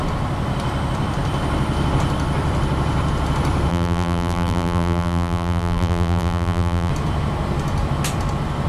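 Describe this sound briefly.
Ride sound inside a MAN NG 313 articulated city bus: steady engine drone with a few short clicks or rattles.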